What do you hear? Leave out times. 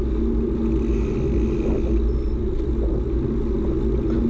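Steady low wind rumble and tyre noise on a camera riding along on a bicycle at speed.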